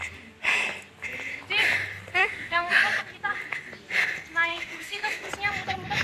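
Speech only: people's voices talking while walking, in words too unclear to make out, with a few breathy bursts.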